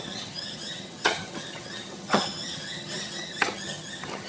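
Light, sharp knocks on a small glass candle jar, three of them about a second apart, as a wick is set in gel wax. Faint chirping and a low steady hum underneath.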